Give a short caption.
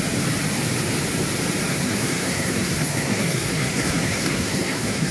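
Stainless-steel bubble washing machine running: water spraying from the nozzles and churning in the aerated tank, a steady rushing noise with a low hum.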